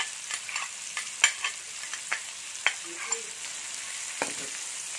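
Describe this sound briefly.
Asparagus and crushed garlic sizzling in butter in a frying pan, a steady hiss.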